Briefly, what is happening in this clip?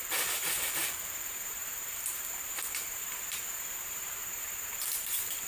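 Bamboo slats of a treehouse wall being handled and worked on: irregular scraping and rubbing bursts with scattered sharp knocks and clicks.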